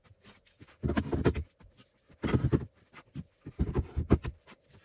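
Metal hand planes and wooden wall holders being handled: three short clusters of knocks and scraping about a second apart.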